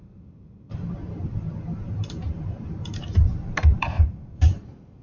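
Typing on a computer keyboard: a scattering of irregular key clicks starting about half a second in, the loudest few in the middle.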